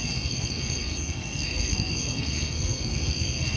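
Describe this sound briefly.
Crickets chirping steadily in a night chorus, several pitches at once, one of them a fast pulsing trill, over a low steady rumble.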